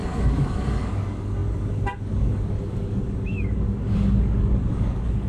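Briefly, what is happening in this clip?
Steady engine and road rumble of a moving car, heard from inside.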